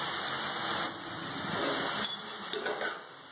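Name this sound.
frying food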